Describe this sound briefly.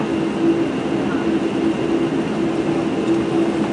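Steady cabin noise of a Boeing 747-8i taxiing, heard inside the cabin by the wing: the GEnx engines running with a steady hum and a held tone, and a few faint clicks now and then.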